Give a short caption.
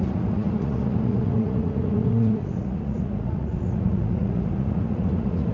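Diesel engine of a Dublin Bus Volvo B9TL double-decker heard from inside the passenger saloon as the bus accelerates.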